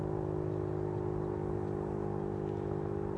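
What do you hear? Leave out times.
Federal Signal STH-10 dual-tone electromechanical tornado siren sounding a continuous chord. Its pitch and loudness sink slowly as the rotor winds down.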